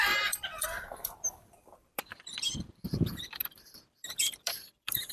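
A chicken clucks briefly at the start. Scattered clicks and taps of a wrench follow as a riding mower's battery terminals are undone and the battery is worked loose, with a dull thud about three seconds in.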